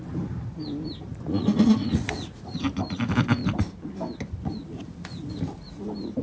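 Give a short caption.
Baby chick peeping.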